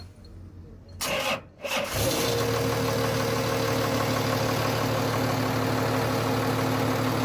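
Toyota forklift's six-cylinder diesel engine cranked over and firing about two seconds in, then running at a steady idle on its freshly calibrated and reinstalled injection pump.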